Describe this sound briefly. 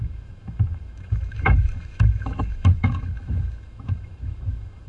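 Wind rumbling on the microphone over a kayak, with sharp knocks and splashes as a puppy drum (young red drum) is brought alongside and scooped into a landing net.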